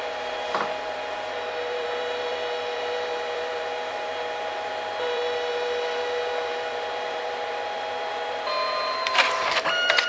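Compact dye-sublimation photo printer running a print, its feed motor whining steadily with a pitch that shifts about halfway through as the paper moves for another colour pass. Near the end the whine changes and a run of sharp clicks and short stepped tones follows as the finished print is pushed out, then the motor winds down.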